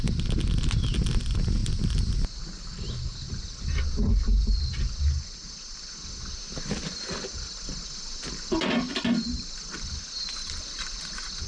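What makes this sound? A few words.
wood fire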